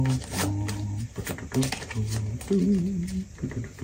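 A small packet of playing cards being mixed by hand, with soft card clicks and snaps, under a low, wordless humming or murmuring voice.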